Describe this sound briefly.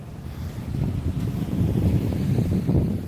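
Low rumble of wind buffeting the microphone of a camera on a moving bicycle, mixed with road noise.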